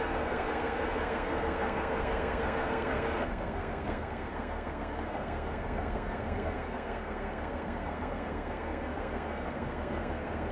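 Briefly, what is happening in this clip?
Diesel railcars idling at a station, including a KiHa 40-series railcar, a steady engine rumble.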